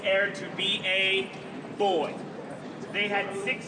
munich - city tour, theatiner church